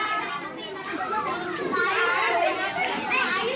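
A crowd of young children talking and calling out over one another, with high-pitched excited shouts in the second half.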